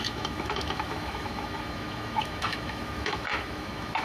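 Plastic ladle scraping and knocking inside a glass jar while canned trout is scooped out into the soup pot: a string of irregular light clicks, a sharp one at the start and the loudest about three and a half seconds in.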